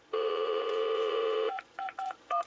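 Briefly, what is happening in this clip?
Touch-tone keypad of a Sanyo CLT-9581 cordless phone handset heard over its speakerphone. There are two short key beeps.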